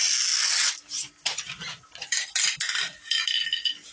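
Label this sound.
spray paint can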